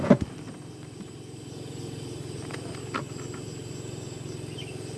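An engine running steadily, with a few short clicks and knocks over it.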